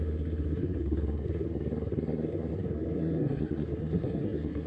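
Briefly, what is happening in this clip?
A Kawasaki Ninja 250 Fi's parallel-twin engine fitted with an R9 aftermarket exhaust, running at low road speed.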